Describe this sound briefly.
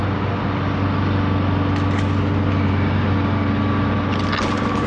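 Steady traffic noise: a continuous low hum of road vehicles, with a couple of faint short clicks.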